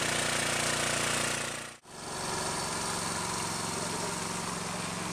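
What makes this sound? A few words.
water pump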